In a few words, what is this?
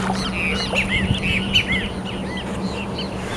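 bird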